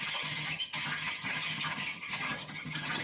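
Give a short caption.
Popcorn kernels popping and rattling inside a covered aluminium pot as it is shaken over a gas burner: a dense, loud clatter of pops and metal rattle with a few brief lulls. The shaking keeps the popping kernels from burning.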